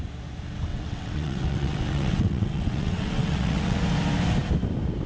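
1992 Ford F-700 crane truck's engine running as the truck drives past, its engine note rising for about two seconds in the middle, then fading into a rougher low rumble near the end.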